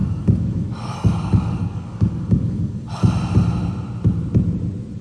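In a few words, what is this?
soundtrack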